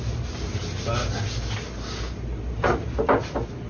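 A gloved hand with a rag rubbing wood stain onto the bare wooden sides of a box, an even scrubbing sound with two louder strokes about three seconds in.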